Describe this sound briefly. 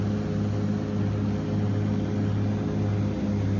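Float plane's engine and propeller in cruise flight, heard from inside the cabin as a loud, steady low drone.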